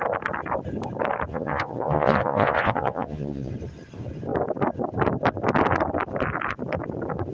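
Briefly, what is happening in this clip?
Wind buffeting the phone's microphone in gusts, a loud, uneven rumble that surges and eases with crackling spikes.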